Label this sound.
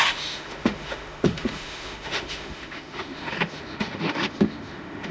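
cordless drill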